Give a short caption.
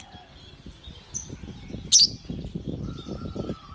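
Caged lovebirds giving short, sharp, high-pitched chirps, scattered singly and in quick pairs.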